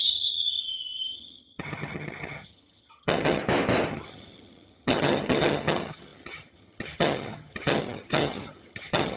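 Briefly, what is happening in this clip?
Aerial fireworks bursting in quick succession.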